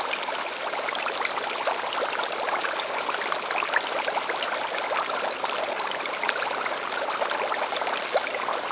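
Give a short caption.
Water in a home aquarium running steadily: a trickling rush with fine crackles, the sound of water moving through and splashing in the tank.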